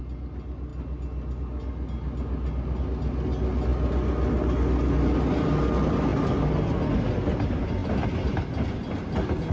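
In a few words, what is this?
diesel locomotive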